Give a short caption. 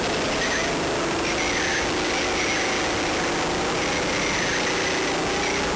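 Indoor rental kart's engine running hard, recorded up close from the kart itself, its pitch wavering a little through the corners.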